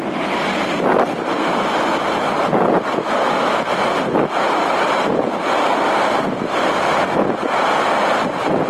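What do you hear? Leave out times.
Steady rush of wind buffeting the microphone and wheels running on the rails, heard from the open-sided viewing carriage of a moving passenger train, with sharp clacks every so often.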